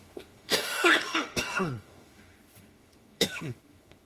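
A man coughing: a fit of several coughs about a second in, then one more short cough near the end.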